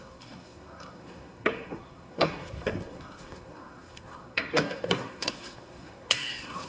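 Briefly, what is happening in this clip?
Socket wrench on a long extension bar clinking and knocking against metal while the bolts of the timing-side engine mount are undone: a handful of sharp metallic clinks at irregular intervals.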